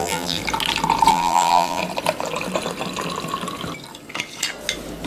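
Liquor poured from a bottle into a glass tumbler, gurgling steadily for about two seconds before tailing off, then two light clicks.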